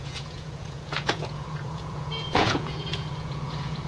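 Sharp knocks from hand-moulding a sand-cement block in a metal hollow-block mould: two quick knocks about a second in and a louder single knock past halfway, over a steady low hum.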